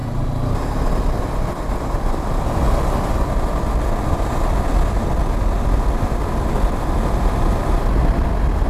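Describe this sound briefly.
Wind rushing over a helmet-mounted microphone, with the Honda CB500X's parallel-twin engine and road noise underneath.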